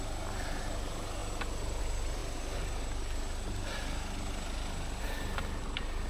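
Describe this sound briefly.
Helicopter running nearby, a loud steady low rumble that swells a little now and then.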